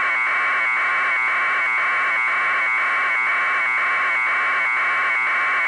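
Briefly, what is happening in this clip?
News helicopter's rotor and engine noise carried on its video feed.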